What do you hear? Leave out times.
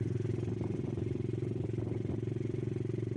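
Hyundai H-1 campervan driving, a steady low engine and road drone heard from inside, with faint light rattles.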